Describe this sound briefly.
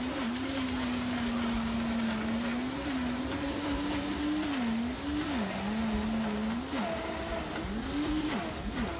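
Countertop blender crushing ice and fruit into a shake.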